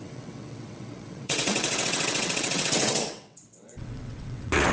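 Tiberius Arms T15 paintball marker firing First Strike rounds in full auto, rated at about 13 balls a second. One rapid burst lasts under two seconds, starting about one and a half seconds in, and a second burst begins near the end.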